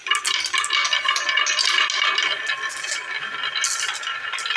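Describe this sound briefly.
Marbles rolling and clattering through a winding serpentine marble-run groove.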